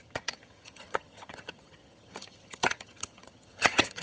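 A small cardboard toy blind box being opened by hand: an irregular string of crackles and snaps from the flap and seal being pulled, the loudest near the end.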